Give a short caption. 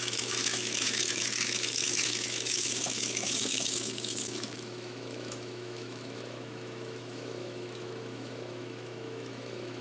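Electric twin-shaft shredder grinding up a white 3D-printed plastic part.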